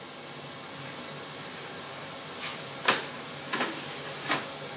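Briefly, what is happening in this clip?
Steady rushing hiss of a commercial bakery around a multi-deck oven, with about eight sharp metal clanks and knocks at irregular intervals as a peel and baking trays are handled at the oven and the tray rack.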